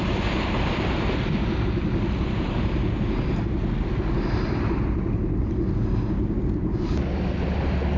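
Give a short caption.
Sea waves washing in, swelling and easing a few times, with wind rumbling on the microphone.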